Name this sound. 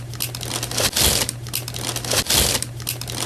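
packaging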